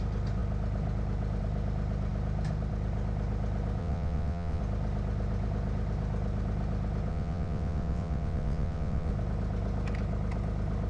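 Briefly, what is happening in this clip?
Allis-Chalmers 5050 tractor's three-cylinder diesel engine idling steadily.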